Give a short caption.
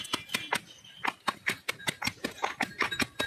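Stone pestle pounding garlic cloves in a small stone mortar.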